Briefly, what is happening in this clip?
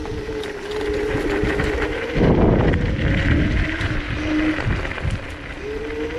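Kaabo Mantis 10 Pro electric scooter's dual hub motors whining as it rides.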